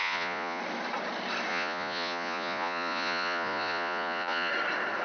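Steady noise inside a Volvo's cabin as the car rolls slowly, with a sharp knock just after the start and a few faint clicks.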